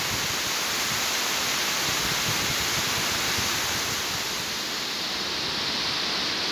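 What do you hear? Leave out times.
Heavy rain falling, a loud steady hiss.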